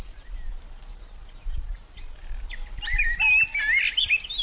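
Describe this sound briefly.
Small birds singing and chirping in short repeated phrases.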